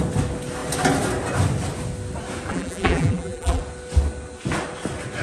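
Scattered light knocks and clunks of someone moving about a workshop and handling materials, about seven separate hits, over a faint steady hum.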